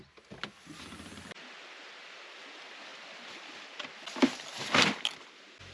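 Steady outdoor hiss with a few sharp knocks and thumps at the start and again about four to five seconds in, and a low steady hum coming in near the end.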